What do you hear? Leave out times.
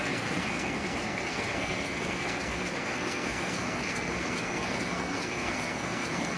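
Stainless steel roller grading machine running, its rollers turning under a load of small tomatoes that it sorts by size. A steady, even mechanical noise with a low hum and a faint high whine.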